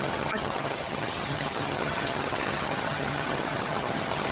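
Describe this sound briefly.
Steady hiss of heavy rain falling, together with muddy flash-flood water running over a dirt road.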